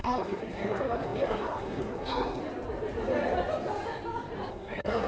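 Many people talking at once: indistinct, overlapping chatter, with an abrupt break about four and a half seconds in.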